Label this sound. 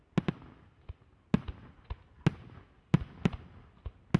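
fireworks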